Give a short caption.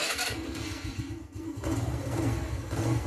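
A SYM Jet Power 125 scooter's single-cylinder engine is started on a freshly fitted battery. There is a click.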